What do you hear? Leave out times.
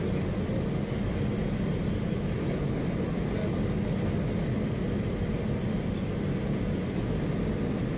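Cabin noise of an Airbus A320-family airliner landing in strong gusty wind.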